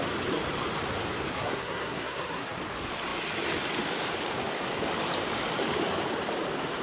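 Small sea waves washing and breaking around shoreline rocks, in a steady surging wash, with wind buffeting the microphone.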